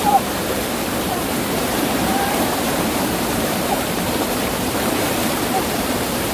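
Swollen mountain stream rushing over rocks in white water, high and fast after days of typhoon rain: a steady, dense rush of water.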